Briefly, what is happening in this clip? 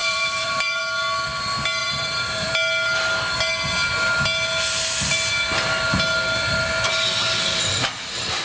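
Steam locomotive 2-8-2 Mikado #142 blowing its chime steam whistle in long drawn-out blasts over the even beat of its exhaust.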